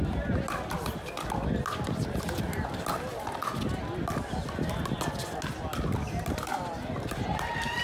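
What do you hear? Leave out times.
Pickleball paddles striking a hard plastic ball during a rally.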